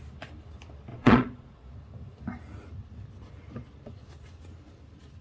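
A single sharp knock about a second in, followed by a few faint clicks and light handling noise as a crocheted yarn dress is picked up and worked onto a doll.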